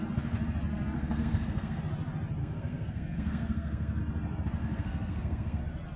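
Small motorbike engine running steadily at low speed, close by.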